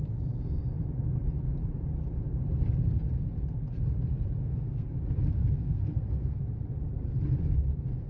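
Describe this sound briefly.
Steady engine and road rumble of a moving car heard from inside the cabin.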